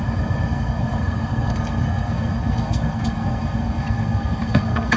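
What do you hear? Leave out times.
A steady low hum runs under everything.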